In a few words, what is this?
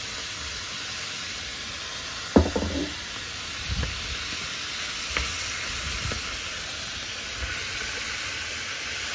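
frying food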